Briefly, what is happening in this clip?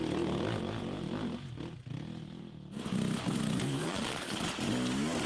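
Enduro motorcycle engines revving in short, rising and falling throttle bursts as the bikes are ridden over stone steps.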